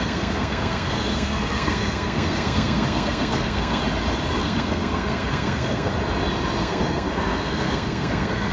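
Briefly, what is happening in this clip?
Florida East Coast freight cars (autoracks, tank cars and double-stack intermodal cars) rolling steadily past: a continuous rumble and clatter of steel wheels on the rails.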